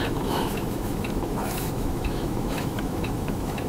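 Felt-tip marker drawing lines on a whiteboard: a scatter of faint, short scratchy strokes over low steady room noise.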